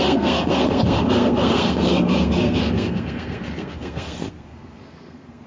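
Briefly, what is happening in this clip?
Microfiber rag rubbing and buffing across a leather car seat in quick back-and-forth strokes, wiping off black leather dye worked into scuffed spots.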